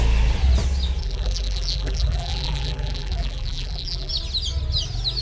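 A crowd of newly hatched chicks peeping continuously, many short high calls overlapping, over a steady low rumble.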